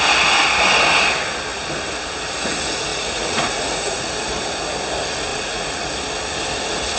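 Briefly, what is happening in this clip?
NSW 38 class Pacific steam locomotive 3801 rolling slowly past, its running gear clanking and its wheels squealing.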